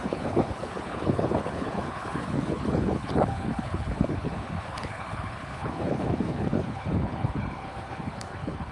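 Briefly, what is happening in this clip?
Wind buffeting the microphone: an irregular low rumble that keeps swelling and dropping, with a few faint clicks.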